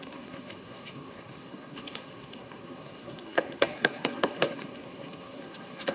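Chicken korma simmering in a nonstick pot as it is stirred with a plastic slotted spatula. A little under three and a half seconds in, a quick run of about six knocks as the spatula taps against the pot, and one more knock a couple of seconds later.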